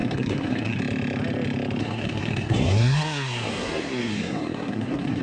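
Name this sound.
chainsaw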